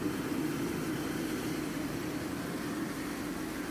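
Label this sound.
gas burner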